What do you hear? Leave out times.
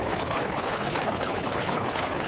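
Helicopter in flight, heard from aboard: a steady, dense noise of engine, rotor and rushing air.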